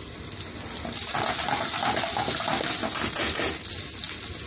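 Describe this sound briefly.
Chopped onion, peas and egg sizzling steadily in hot oil in a frying pan.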